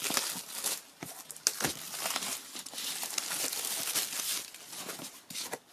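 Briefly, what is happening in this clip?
Plastic packaging crinkling and tearing as a cardboard product box is unwrapped and opened.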